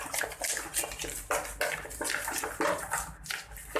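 A bare hand mixing a wet yogurt-and-spice marinade in a plastic bowl: irregular squelching and rubbing strokes, several each second.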